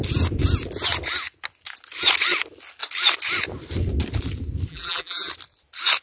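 Battery-powered pruning shears cutting pear-tree shoots: a string of short, sharp snips, several with a brief rise-and-fall motor whine as the blade closes and opens.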